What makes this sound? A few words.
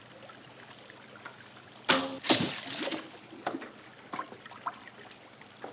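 bow and arrow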